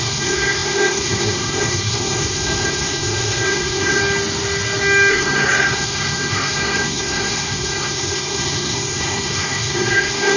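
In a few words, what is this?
CNC router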